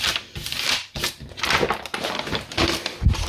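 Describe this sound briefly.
Plastic film and paper sheet of a diamond-painting canvas crinkling and rustling in irregular bursts as they are handled and lifted.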